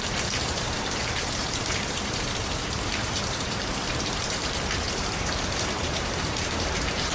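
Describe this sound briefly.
Rain falling steadily: a soft, even hiss of many drops, with a few sharper single drop strikes standing out now and then.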